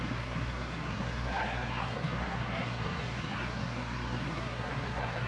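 Shouts of players on a football pitch in an empty stadium, a few short calls about one and a half seconds in and again at the end, over a steady open-air hum.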